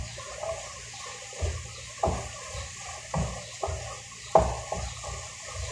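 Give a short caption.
Wooden spatula scraping and knocking irregularly against a frying pan as minced chicken with vegetables is stirred, over a steady sizzling hiss from the pan. A few of the knocks are louder than the rest.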